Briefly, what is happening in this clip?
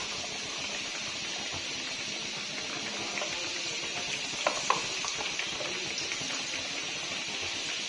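Besan-battered potato slices deep-frying in hot oil in a kadhai: a steady sizzle.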